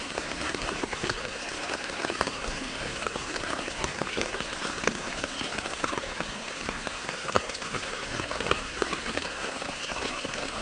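Small stream of water trickling and splashing from a stone pond outlet into a muddy pool: a faint, steady splashing flecked with many small droplet ticks. It is a weak flow, too little to carry on to the next pond.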